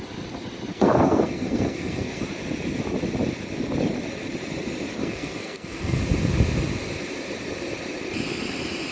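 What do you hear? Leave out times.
Outdoor street ambience.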